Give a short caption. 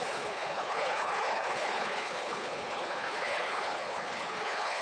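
Boeing 787-8 Dreamliner's GEnx-1B turbofan engines running at low taxi power as the jet rolls slowly along the runway after landing: a steady rush of jet noise that swells and ebbs slightly.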